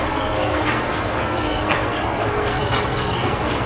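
A small bird chirping: about five short, high chirps spread over a few seconds.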